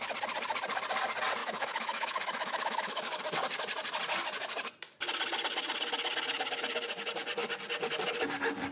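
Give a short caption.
Handsaw cutting through a wooden board with quick, rasping back-and-forth strokes.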